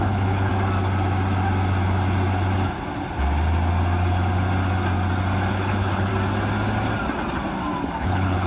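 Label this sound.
bulldozer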